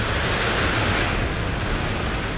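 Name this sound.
rain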